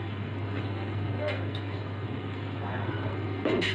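Steady hiss and hum from a lit gas stove burner under a cooking pan, with a short loud clink of metal utensils near the end.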